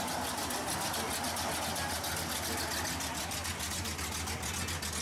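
Chevrolet Nova's engine running steadily at idle speed as the car rolls slowly past, a low, even rumble throughout.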